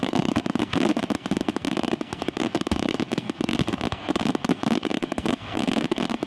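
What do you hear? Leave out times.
Aerial fireworks display.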